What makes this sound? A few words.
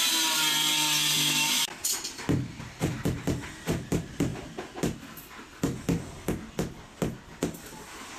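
rubber mallet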